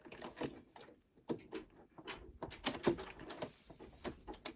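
A few light clicks and knocks as a button-sewing presser foot is snapped onto the presser-foot holder of a Brother Innovis sewing machine. The sharpest click comes about three seconds in.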